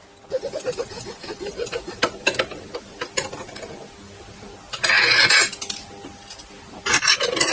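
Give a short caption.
Light clicks and clinks of small metal parts being handled while a 3D printer's aluminium frame parts, bolts and mounting plates are fitted by hand.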